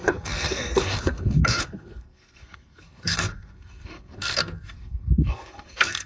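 Hand work on a car's rear suspension close to the microphone: rubbing and scraping, broken by several sharp knocks, as a new rear shock absorber is fitted to its lower mount.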